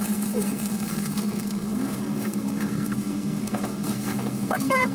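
Brown-paper and plastic food wrappers crinkling and rustling as they are unwrapped by hand, over a steady low hum. Near the end come a few short, sharply swooping squeaks.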